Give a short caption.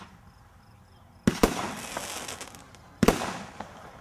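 Cutting Edge 'Magic' consumer firework cake firing.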